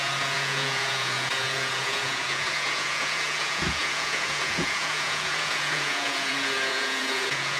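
Electric angle grinder with a sanding disc running steadily, sanding the edges of a split Gombong bamboo piece. Two short knocks come about halfway through.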